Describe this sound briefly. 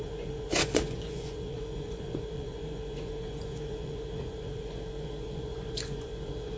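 Food being handled and eaten by hand: scattered small taps, tears and crunches, a few at a time.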